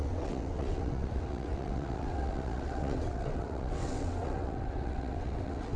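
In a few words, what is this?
subway train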